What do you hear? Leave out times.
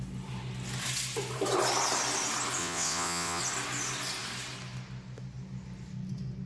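Toilet flushing: a couple of sharp clicks.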